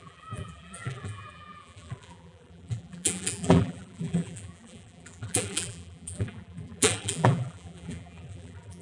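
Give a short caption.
Battery spot welder firing through its handheld pen, welding nickel strips onto lithium-ion cells.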